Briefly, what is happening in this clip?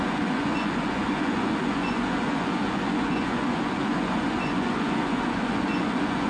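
Induction heater running with a steady hum while its flexible wand coil heats a steel bar red hot.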